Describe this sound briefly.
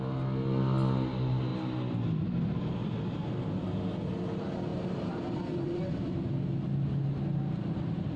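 A steady, loud, low machine drone with a steady pitch.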